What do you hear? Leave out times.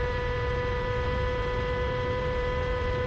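Sportbike engine holding a steady high-revving note at over 300 km/h, under a heavy rush of wind noise.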